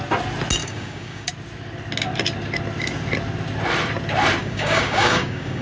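Screwdriver tightening the set screw on a sewing machine's rotary hook: a sharp metallic click about half a second in, then a few rasping scrapes of the blade turning in the screw head about three and a half to five seconds in.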